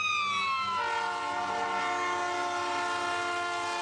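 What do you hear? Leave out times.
A Union Pacific locomotive's Nathan P3 three-chime air horn blows three long blasts, taking turns with an ambulance siren wailing up and down in pitch.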